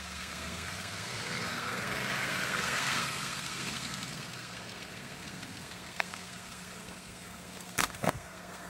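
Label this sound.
SUV engine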